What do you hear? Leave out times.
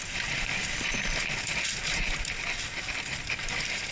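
Mountain bike ridden fast over a dirt singletrack.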